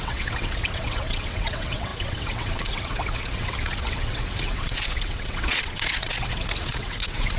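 Shallow creek trickling steadily. From about four and a half seconds in, a run of sharp crinkles as a plastic snack packet is handled.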